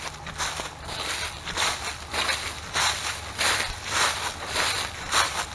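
Footsteps crunching and rustling through dry fallen leaves at a steady walking pace, about a step every half second.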